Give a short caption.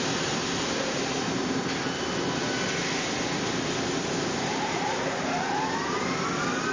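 CNC lathe running: a steady rush of machine noise.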